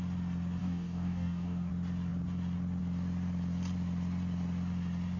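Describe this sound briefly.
Car engine idling with a loud, steady low hum that does not change in pitch.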